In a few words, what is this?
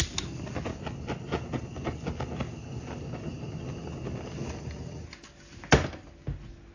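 gas torch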